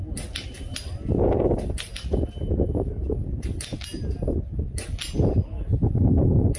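Airgun shots and pellets smacking steel swinging targets: about a dozen sharp cracks at irregular intervals, some in quick pairs, over a steady low background rumble.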